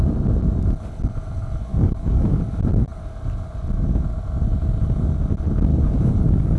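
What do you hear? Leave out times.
Motorcycle engine running at a steady cruise, largely covered by heavy wind buffeting on the microphone.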